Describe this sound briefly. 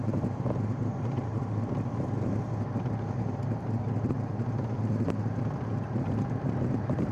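Steady road and engine rumble inside a moving vehicle travelling at highway speed, a constant low drone with other traffic passing close alongside.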